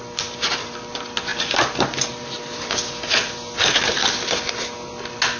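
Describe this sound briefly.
Paper being folded and pressed into shape by hand on a work surface: irregular crisp crackles, taps and a few sharper clicks.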